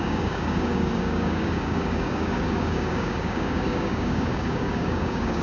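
Diesel engine of a heavy tracked excavator running steadily, a continuous low-pitched machine noise.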